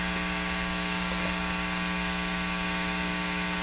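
Steady electrical mains hum in the recording: a low, unchanging drone with a thin buzz of overtones above it, and a faint click right at the start.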